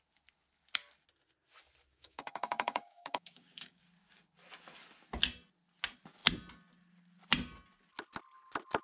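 Hand tools working on a motorcycle engine: a socket ratchet clicking in quick runs, with a few sharp metal knocks between the runs.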